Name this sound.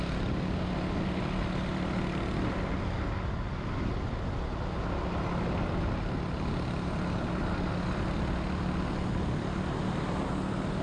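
vehicle engine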